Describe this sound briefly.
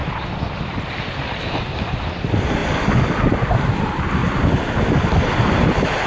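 Wind buffeting the camera microphone in gusts, over small lake waves washing onto a sandy shore.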